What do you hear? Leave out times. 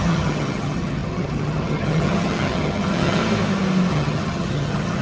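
Diesel bus engine revving hard, its pitch rising and falling, as the bus strains to pull up a slippery dirt hairpin bend.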